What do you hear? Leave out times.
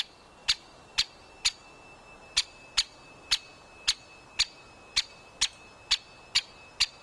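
A woodpecker, thought to be a white-backed woodpecker, pecking at suet balls in a wire-mesh cage feeder.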